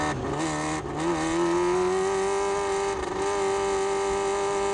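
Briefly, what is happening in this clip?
600cc micro sprint car's motorcycle engine, heard onboard during warm-up laps.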